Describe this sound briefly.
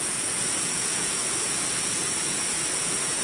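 Shallow rocky stream rushing steadily over boulders and small rapids, an even hiss of running water.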